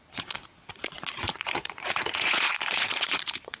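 Thin clear plastic bag around a foam squishy toy crinkling as it is handled and pressed: scattered crackles at first, then a louder, denser burst of crinkling a little past the middle.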